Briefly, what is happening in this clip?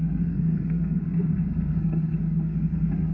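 A 21-foot Chaparral H2O bowrider's engine running steadily under way, with the rush of wind and water over the hull.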